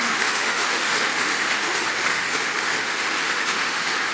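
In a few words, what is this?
applause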